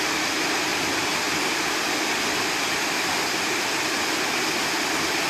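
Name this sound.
waterfall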